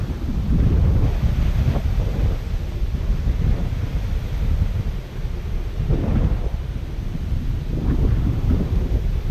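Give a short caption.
Strong gusty wind buffeting the microphone: a loud, low rumble that swells and drops with each gust.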